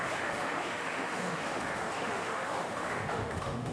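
Audience applauding steadily in a room, the clapping stopping near the end.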